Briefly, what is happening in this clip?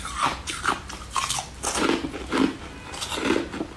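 Close-miked biting and chewing of a crunchy, translucent corn-cob-shaped candy: a continuous, irregular run of crisp crunches and crackles.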